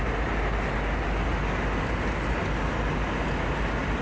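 Steady cabin noise of a jet airliner in flight: an even, unbroken rush of engine and airflow noise, strongest in the low range.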